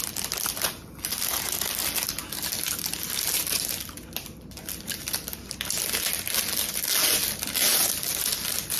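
Thin plastic bakery bag crinkling and rustling as a bun is pulled out of it and handled, with two louder crackling bursts near the end.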